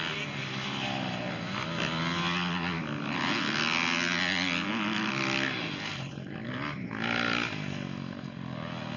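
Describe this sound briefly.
Motocross dirt bike engines revving hard on a track, the pitch repeatedly climbing and dropping as riders work the throttle and shift through the gears. Several bikes are heard passing and overlapping.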